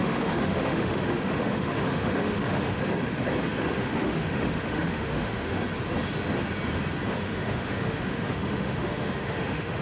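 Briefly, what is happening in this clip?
Freight cars of a long CN freight train, centerbeam flatcars and boxcars, rolling past close by.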